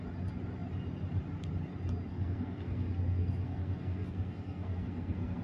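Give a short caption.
Metrolink Arrow diesel multiple units idling at the platform: a steady, low engine hum with a few faint ticks.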